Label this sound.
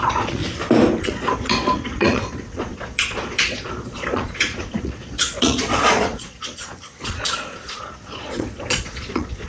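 cutlery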